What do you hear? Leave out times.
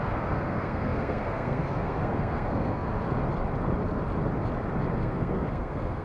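Wind rushing over the microphone of a bicycle handlebar camera while riding, with road traffic passing alongside.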